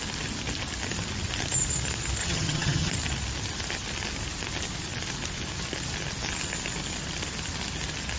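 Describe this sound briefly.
Steady rain falling on a puddle and wet ground, an even hiss with scattered sharp drop ticks.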